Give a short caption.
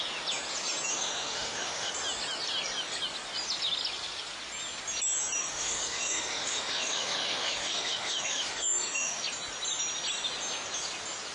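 Wind chimes tinkling without a break, with a few brief louder clusters of ringing.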